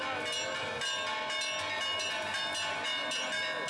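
Church bells ringing, struck over and over so that their tones overlap into a continuous clangour.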